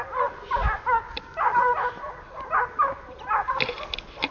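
Hunting dogs barking repeatedly at a wild boar, short pitched barks about two a second.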